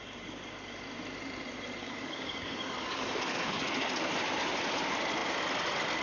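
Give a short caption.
Miniature live-steam passenger train running past close by on its track, with wheel and rail noise.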